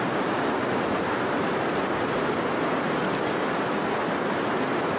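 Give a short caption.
River water rushing, a steady even noise that does not change.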